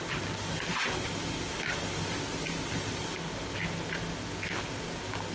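A hand crumbling packaged cocoa cake into crumbs in a plastic bowl: faint, irregular soft crackles and rustles, over a low steady hum.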